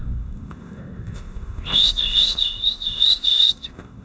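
A bird singing a quick run of repeated high notes, about five a second, starting about halfway in and lasting nearly two seconds.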